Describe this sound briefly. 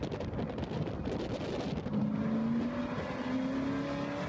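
Onboard sound of a V8 race car on track, its engine loud over wind and road noise.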